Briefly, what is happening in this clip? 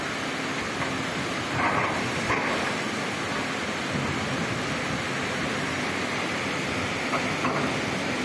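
Rushing stream water mixed with the steady drone of excavators' diesel engines working in the stream bed, with wind buffeting the microphone.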